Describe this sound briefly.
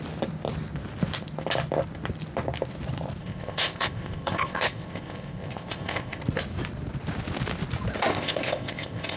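Hand tools and a machined aluminium weapon block with two motors being handled on a wooden workbench. The sound is irregular clicks, clinks and light knocks of metal on metal and metal on wood, a dozen or so scattered through, with handling rustle between them.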